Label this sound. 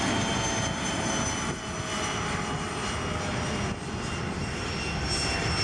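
jet engine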